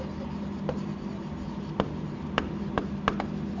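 Chalk writing on a chalkboard: quiet strokes with several short, sharp taps as the chalk meets the board, over a faint steady hum.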